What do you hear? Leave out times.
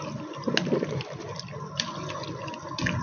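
Silicone spatula stirring pucuk manis leaves and oyster mushrooms in a pot of clear watery broth: sloshing, splashing liquid with scattered light taps of the spatula against the pot.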